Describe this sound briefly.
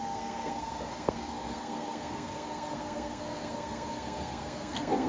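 Metal lathe running steadily, a low machine hum with a few sharp knocks of metal on metal.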